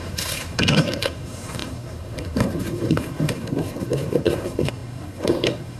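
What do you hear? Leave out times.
Small 4-40 machine screws and 3D-printed plastic clamp parts being handled: irregular light clicks, taps and rubbing as the screws are picked up and driven in with a hand screwdriver.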